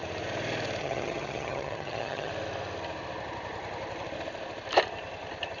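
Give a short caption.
Suzuki Boulevard C50's V-twin engine running on a ride, picked up at the front bumper with wind and road noise.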